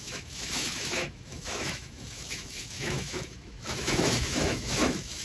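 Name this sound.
ribbon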